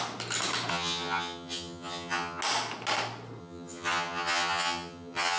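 Wooden Cuisenaire ten rods clacking on a tabletop as they are set down and pushed into a row: about a dozen irregular short knocks, the loudest at the very start.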